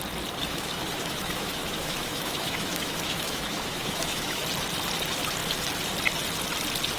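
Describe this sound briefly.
Steady rush of a flowing river.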